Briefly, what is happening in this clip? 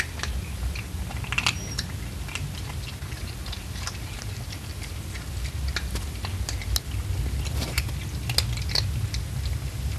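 Several cats eating dry kibble off the pavement: faint, irregular crunches and clicks of the pellets being chewed, over a low steady rumble.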